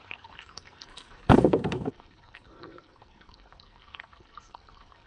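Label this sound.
water splashing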